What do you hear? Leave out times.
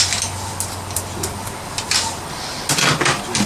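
Irregular light clicks and ticks of a small precision screwdriver and a tiny screw against a laptop's motherboard and plastic chassis as a screw is driven in.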